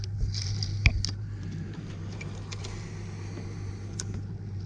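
Boat engine idling with a steady low hum, and a few light clicks over it, the sharpest about a second in.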